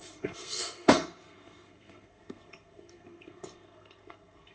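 A slurp of hot bulalo broth from a glass bowl, then a sharp knock about a second in as the glass bowl is set down on the wooden table. After that only faint small ticks of eating.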